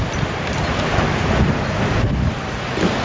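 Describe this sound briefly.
Wind buffeting the microphone over a steady hiss of rain, with a miniature railway locomotive running past pulling its carriages.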